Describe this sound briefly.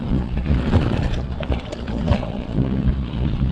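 Mountain bike ridden along a dirt singletrack: steady tyre noise on the trail, with frequent sharp clicks and rattles as the bike goes over bumps.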